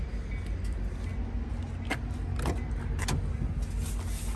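A person getting into a car: a few sharp clicks and knocks from steps, the door handle and the car door being opened, over a steady low rumble.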